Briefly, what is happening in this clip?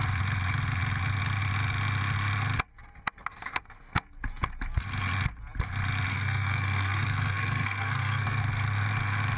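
A small two-stroke RC buggy engine running close by at a steady idle.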